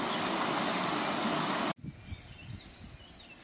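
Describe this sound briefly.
Outdoor ambience in cut-together pieces.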